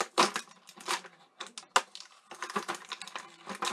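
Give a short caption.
Plastic blister packaging crackling and clicking as it is pried and peeled off a toy set's cardboard backing by hand, in irregular bursts with short pauses.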